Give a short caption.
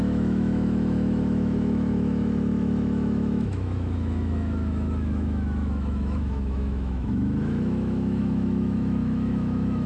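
CFMoto CForce 1000 ATV's V-twin engine running loud through an Akrapovic exhaust, held at steady revs.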